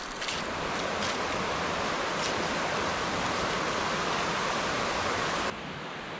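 Small mountain stream flowing steadily over rocks. About five and a half seconds in it drops abruptly to a softer, steady rush.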